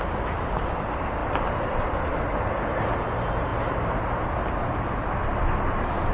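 Cicadas in the trees and shrubs giving a steady, high-pitched drone over a low background rumble.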